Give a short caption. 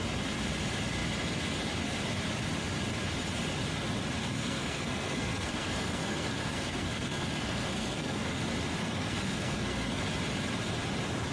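Eurocopter EC135 twin-turboshaft helicopter running on the ground with its rotor turning: a steady turbine whine over the rush of the rotor.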